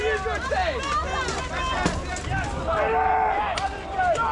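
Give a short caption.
Many voices shouting and yelling over an armoured melee fight, with a few sharp clanks of steel weapons striking plate armour.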